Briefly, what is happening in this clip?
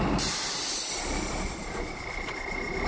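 Tatra 815 trial truck's diesel engine running with a steady low drone.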